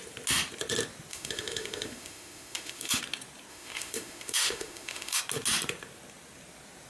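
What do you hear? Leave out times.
Irregular sharp clicks and light knocks: a click-trigger utility lighter being sparked to light a tealight, and a ceramic pumpkin tealight holder being handled and set down on a hard surface.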